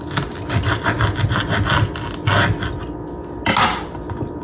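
Serrated knife sawing back and forth through a rolled collard-green leaf wrap on a wooden cutting board, in quick scraping strokes, then a single sharp knock about three and a half seconds in.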